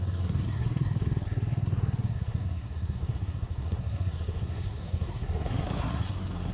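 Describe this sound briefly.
Small motorcycle engine running steadily on the move.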